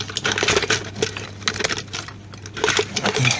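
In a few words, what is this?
wire handling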